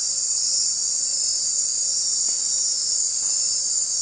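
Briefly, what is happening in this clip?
A chorus of night insects, crickets or katydids, making a dense, steady, high-pitched chirring.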